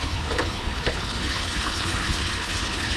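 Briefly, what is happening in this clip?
Sausages, onions and ham sizzling on a grill pan over an outdoor grill, a steady hiss of frying.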